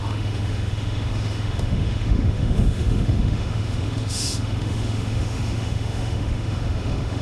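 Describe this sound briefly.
Motorcycle engine running steadily at cruising speed, with wind and road rumble on the microphone.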